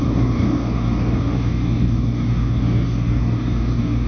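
Steady low hum with faint background noise, with a faint high falling chirp at the start and again about three seconds in.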